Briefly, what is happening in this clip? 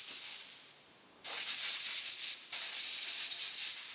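Loud hissing spray in long bursts with brief pauses.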